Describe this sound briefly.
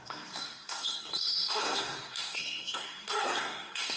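Table tennis rally.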